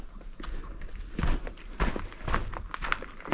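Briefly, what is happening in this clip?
A hiker's footsteps on a wooden boardwalk and hard ground, an irregular run of dull thuds.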